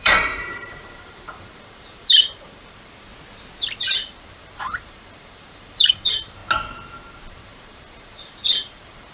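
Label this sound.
budgie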